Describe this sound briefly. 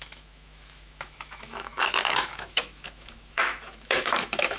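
Clear plastic packaging tray crackling and clicking as a small RC car chassis is pried out of it.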